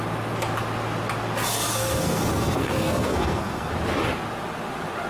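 Enshu Railway electric train's pneumatic passenger doors closing: a hiss of air and a rumble, ending in a sharp thump about four seconds in, against the steady hum of the standing train.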